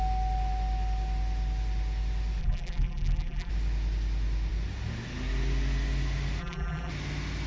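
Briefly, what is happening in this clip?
A 2006 Cadillac DTS's 4.6-litre Northstar V8 idling steadily.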